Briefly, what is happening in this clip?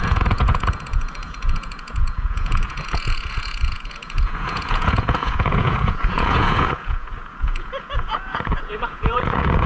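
Voices talking, with irregular bumps and rubbing of handling noise close to the microphone.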